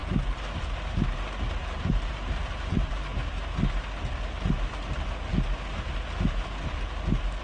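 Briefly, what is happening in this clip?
Heavy rain and floodwater heard from inside a car driving through a flooded street: a steady wash of rain and water over a low rumble.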